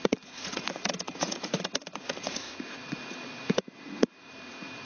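Typing on a computer keyboard: a quick run of keystrokes for about three seconds, then a few single key presses.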